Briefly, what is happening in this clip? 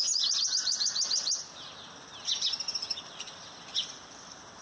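Purple sunbird singing.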